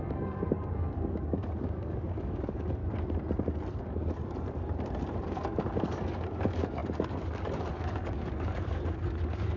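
Hooves of two horses clip-clopping and a wooden wagon rattling as it approaches over rough ground, the knocks growing louder and closer about halfway through. Steady wind noise with a low rumble runs underneath.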